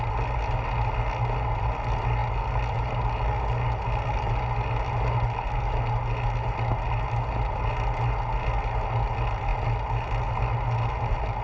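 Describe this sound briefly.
Steady, loud rush of wind and road rumble from a bicycle ridden quickly over pavement, picked up by a handlebar-mounted GoPro Hero 4.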